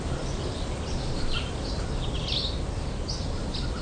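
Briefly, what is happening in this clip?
Small birds chirping in short, scattered calls over a steady low rumble of background noise, with a few louder dull bumps.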